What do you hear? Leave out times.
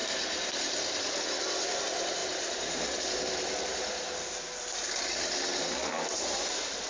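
Off-road vehicle's engine running at a steady low pitch.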